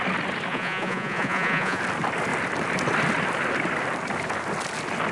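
Molten lava flow creeping under a rubbly crust of cooling rock, giving a steady, dense crackle of many small ticks.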